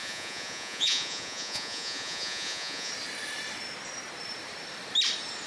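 Atlantic royal flycatcher calling: two loud, sharp notes that drop steeply in pitch, about four seconds apart, with a fainter one between, over steady background noise.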